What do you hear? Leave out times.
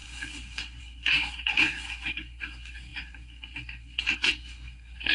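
Hands rummaging in a trash bin: soft rustling.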